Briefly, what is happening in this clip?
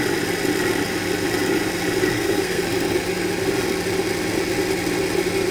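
Countertop jug blender running loud and steady, emulsifying an orange-and-garlic porra purée as olive oil is drizzled in through the lid.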